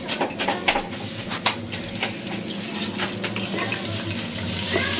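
Sharp clinks of a ladle and glass jar against a pressure cooker, then a steady sizzling that grows louder near the end as chopped onion is tipped into the hot oil.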